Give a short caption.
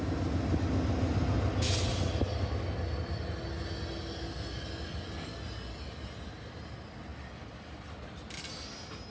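Union Pacific freight train passing.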